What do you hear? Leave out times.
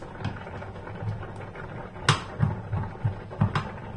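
A black plastic slotted spatula scraping and knocking against a nonstick frying pan while stirring sliced garlic and ginger frying in a little oil.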